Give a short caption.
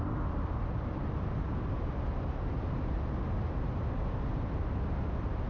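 Steady road noise of a car driving: tyre and running noise.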